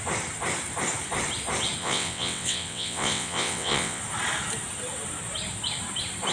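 A raw vegetable being sliced on a boti, a fixed upright curved blade: a steady run of short cutting strokes, about three a second.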